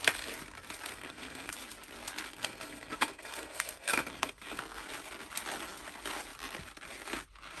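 Inflated latex twisting balloons rubbing against each other under the hands as a ball of balloon bubbles is squeezed and pressed into shape: an irregular run of short rubbing noises.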